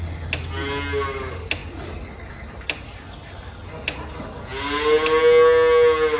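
Cattle mooing: a short moo about half a second in, then a longer, louder moo near the end.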